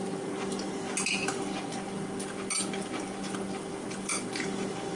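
Chopsticks clicking against the bowls and the serving dish: three light clicks, about a second and a half apart, over a steady low hum.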